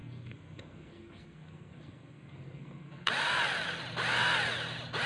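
Handheld electric drill with a 1/8-inch bit starting about three seconds in and boring into steel. It runs at slow speed, its whine rising and falling in pitch about once a second; the bit is kept oiled, which is the right way to drill steel without dulling it.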